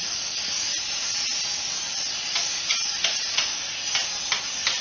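Gravity-feed compressed-air paint spray gun spraying, a steady high hiss of air and paint mist; from about halfway through it comes in a string of short louder spurts, two or three a second.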